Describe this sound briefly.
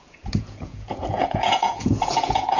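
Slime and its plastic tub being handled.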